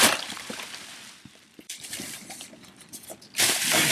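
Clear plastic wrapping crinkling and rustling as a cardboard box is pulled out of it. There is a loud burst at the start and another near the end, with fainter crackles between.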